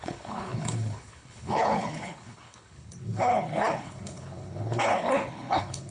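Dogs growling as they tug on a rope toy in play: a steady low growl, broken by louder, sharper growls about two, three and a half and five seconds in.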